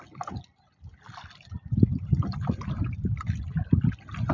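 Water splashing and dripping off a wet fishing net as it is hauled by hand into a small boat, getting busier and louder about two seconds in.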